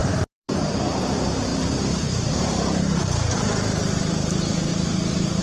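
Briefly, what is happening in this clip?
A motor vehicle's engine hums steadily.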